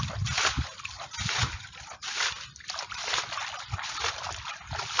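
Shallow water sloshing and splashing in irregular bursts as people work it by hand, hauling a net and scooping and bailing the water.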